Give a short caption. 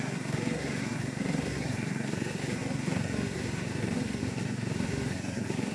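Gravely 8163B garden tractor's engine running.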